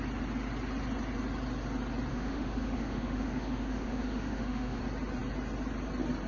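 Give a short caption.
Heavy truck engine running steadily, powering a truck-mounted crane as it hoists a load; a constant low hum without pauses.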